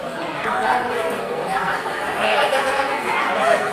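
Indistinct chatter of a group of people talking at once, with no single voice standing out.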